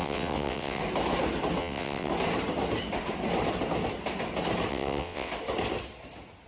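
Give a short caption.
Electric commuter train passing close by, its wheels clacking rapidly over rail joints under a heavy rumble.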